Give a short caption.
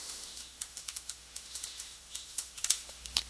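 Typing on a computer keyboard: faint, irregular runs of quick key clicks broken by short pauses.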